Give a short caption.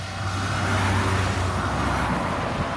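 Claas Lexion 770 TT combine harvester running under load while threshing rapeseed: a steady machine drone with a strong low hum.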